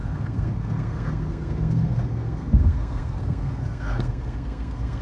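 Pickup trucks driving past on a street, a steady low rumble of engines and road noise heard from inside a car, with a dull thump about two and a half seconds in.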